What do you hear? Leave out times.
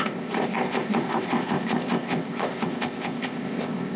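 Chinese cleaver chopping fresh ginger on a wooden cutting board.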